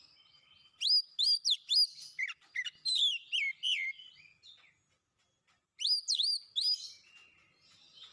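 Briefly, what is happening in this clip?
Oriental magpie-robin (kacer) singing.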